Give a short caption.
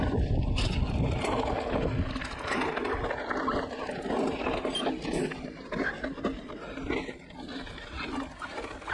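Mountain bike being ridden on a dirt trail: a steady rush of wind and tyre noise with frequent knocks and rattles as the bike runs over rough ground.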